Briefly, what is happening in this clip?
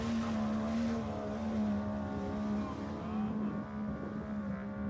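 Jeep Cherokee's engine held at high revs while the Jeep sits stuck in deep mud, its wheels spinning and slinging mud.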